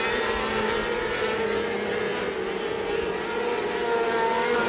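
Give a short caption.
A pack of micro midget sprint cars with 600cc multi-cylinder motorcycle engines racing at high revs on a dirt oval. The engine notes waver as the cars go through the turns.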